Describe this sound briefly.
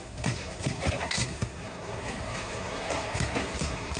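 Hands slapping and beating a stack of hot, freshly cooked Kerala parottas on the griddle to crush them and open up the flaky layers.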